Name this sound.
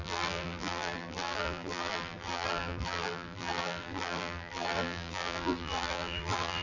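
scraping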